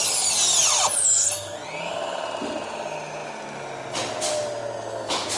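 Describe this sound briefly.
1,800-watt electric mitre saw switched on: its motor whines up to speed.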